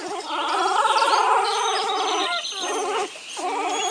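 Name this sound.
puppy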